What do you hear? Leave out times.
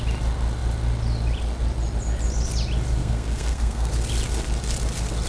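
Footsteps and rustling through tall grass and weeds over a steady low rumble, with a few faint, short high chirps from birds.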